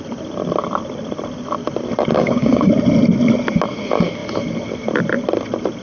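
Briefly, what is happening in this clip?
Underwater sound of a scuba diver's regulator.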